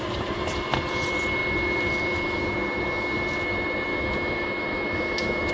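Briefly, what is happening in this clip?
Photocopier running with its covers open: its cooling fans and blower make a steady whirring drone with a thin high whine over it, and a few faint clicks.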